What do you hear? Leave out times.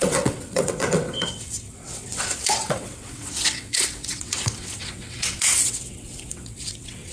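Scattered clicks, taps and knocks of tools and metal parts being handled while working on an oil-fired boiler's controls, irregular and sparse.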